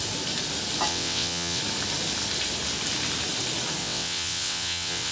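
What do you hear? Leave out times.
Torn wild mushrooms frying in hot mustard oil in a steel kadhai: a steady sizzle with stirring.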